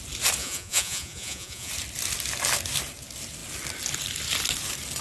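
Dry forest-floor litter rustling and crackling, with scattered short crackles and one sharp snap about four and a half seconds in.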